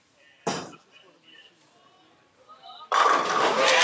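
A bowling ball laid down on the wooden lane with a short thud under a second in, then a sudden loud crash of pins being struck about three seconds in.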